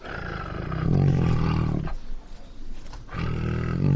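A tiger roaring twice, deep and loud: one long roar over the first two seconds, then a second roar beginning about a second before the end.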